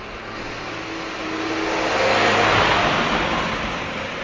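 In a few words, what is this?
truck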